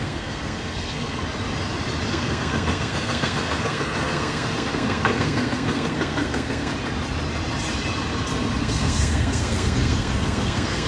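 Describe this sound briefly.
Double-stack intermodal container well cars rolling past at speed, their steel wheels running steadily on the rails, with a few brief high-pitched squeals from the wheels.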